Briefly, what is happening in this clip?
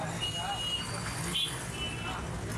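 Street crowd noise: a steady low rumble of motorcycle and vehicle engines under scattered voices.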